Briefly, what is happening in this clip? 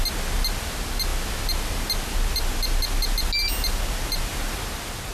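Graupner MC-20 HoTT transmitter giving short high key beeps as its menu is scrolled step by step with the SET touch pad.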